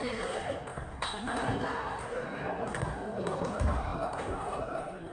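Table tennis ball hits from a rally, a few sharp clicks off the bats and table, the loudest about three and a half seconds in, with voices chattering in the hall.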